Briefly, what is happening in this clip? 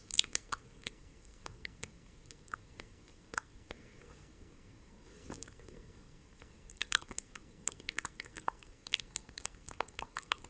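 Hair being played with and combed right at the microphone: a dense, continuous crackling and scratching with sharp clicks throughout.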